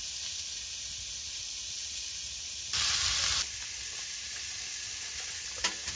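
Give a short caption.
Food sizzling faintly in a pan on a wood stove.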